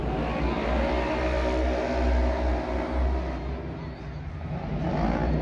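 Engines of small side-by-side off-road racing vehicles revving hard under a steady low rumble, their pitch rising and falling. They ease off about three and a half seconds in, then climb again.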